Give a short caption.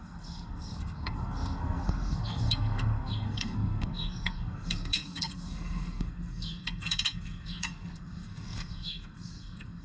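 Light metallic clicks and clinks, irregular and scattered throughout, as steel drum-brake hardware is handled and fitted onto a brake shoe by hand. Birds chirp repeatedly in the background over a steady low rumble.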